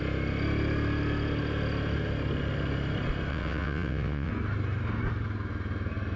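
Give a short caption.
ATV engine running steadily under way on a dirt trail, with the rattle of the machine over the ground and a few sharp knocks.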